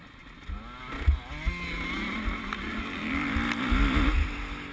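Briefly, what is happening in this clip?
Motocross bike's engine heard on board, revving up and falling back again and again as the rider accelerates and shifts around the track. Wind rumbles on the microphone and there are sharp knocks from the rough ground.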